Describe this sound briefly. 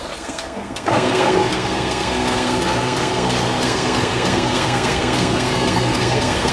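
Samsung Eco Bubble front-loading washing machine running its wash cycle: a steady motor hum with the drum tumbling.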